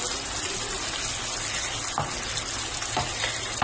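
Fish and vegetables in escabeche sauce sizzling and simmering in a frying pan, with a steady hiss. A wooden spatula taps against the pan three times in the second half.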